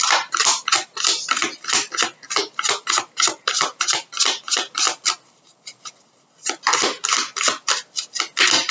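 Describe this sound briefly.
A deck of oracle cards shuffled by hand: a couple of sharp knocks.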